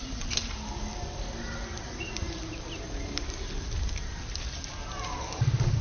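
Insects trilling steadily, with one pulsed burst of chirping in the middle, and faint scattered crackles. A low buzzing hum comes in near the end.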